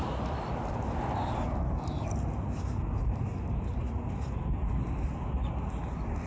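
Steady low rumble of background road traffic, with a few faint knocks.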